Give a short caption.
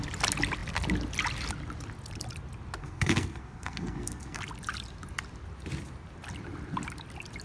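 Hands sloshing cut sweet potato pieces around in a plastic basin of water and lifting them out into a colander, with small knocks and splashes.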